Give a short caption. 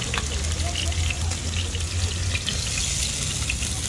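Hot, freshly fried herring fillets sizzling and crackling as the oil drains onto paper towels, with a low steady rumble underneath.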